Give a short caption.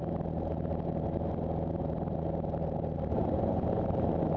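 Single-engine light aircraft's piston engine and propeller droning steadily, heard from inside the cockpit.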